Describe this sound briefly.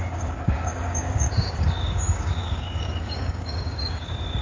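Birds chirping in short, high notes over a low rumble of wind on the microphone.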